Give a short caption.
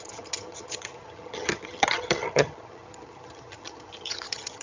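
Scissors snipping through the crinkly foil wrapper of a Pokémon booster pack, with irregular crackling of the wrapper as it is handled and pulled open.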